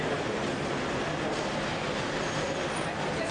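Steady, echoing din of an underground parking garage: people and vehicles moving about, with a short car horn toot right at the end.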